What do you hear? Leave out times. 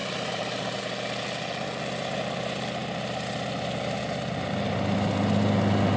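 Krone Big X self-propelled forage harvester running steadily with a low engine hum.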